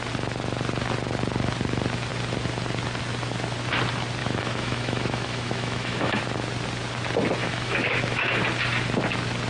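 Surface hiss and steady low hum of an old 1940s optical film soundtrack, with faint clicks and, near the end, a few short knocks.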